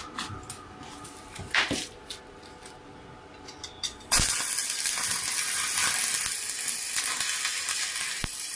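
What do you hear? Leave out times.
A few scattered clicks and knocks.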